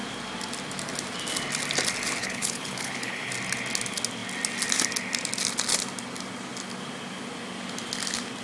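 Clear plastic film wrapped around a handheld solar charger crinkling as it is handled. The crinkling goes on and off for about five seconds, then comes once more, briefly, near the end.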